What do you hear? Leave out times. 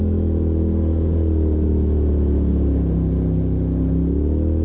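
Polaris RZR Turbo side-by-side engine running under load on a dirt trail, revving up and down with the throttle over a deep steady drone.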